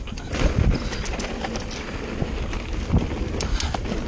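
Mountain bike running fast down a dirt singletrack: tyres rolling on dirt with irregular rattles and knocks from the bike over bumps, a heavy thud about a second in and the loudest one just past three seconds, then a few sharp clicks.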